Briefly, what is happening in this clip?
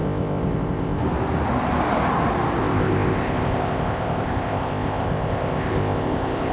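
Water pouring over a weir spillway and churning in the pool below: a steady, even rush of white water.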